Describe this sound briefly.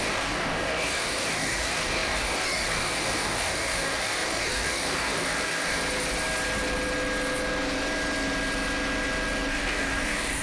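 Helicopter engine and rotor noise heard from inside the cabin: loud and steady, with a constant high whine.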